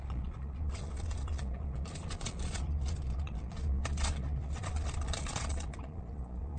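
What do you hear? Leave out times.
Close-up chewing and biting of fast food held in a paper sleeve, coming in irregular bursts of clicky mouth and bite sounds, over a steady low hum inside a car cabin.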